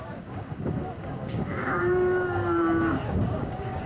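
A young bull bellows once, a steady call of just over a second that drops in pitch as it ends, over crowd chatter and shouts.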